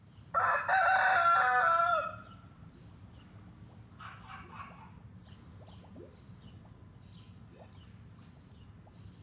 nachtmanderscheid, farm stead
On a farmstead. The classical sound of a rooster calling and some hens walking outside in their outdoor enclosure near a small fountain.
Nachtmanderscheid, Bauernhof
Auf einem Bauernhof. Das klassische Geräusch von einem Hahn, der kräht, und einige Hennen laufen draußen in ihrem Freigehege nahe eines kleinen Brunnens.
Nachtmanderscheid, ferme
Dans une ferme. Le son classique d’un coq qui chante et quelques poules qui courent dans leur enclos à proximité d’une petite fontaine.
Nachtmanderscheid, Luxembourg, September 2011